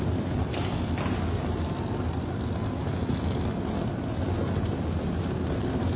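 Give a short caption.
Steady low rumble of heavy tunnelling machinery, running at an even level with no break.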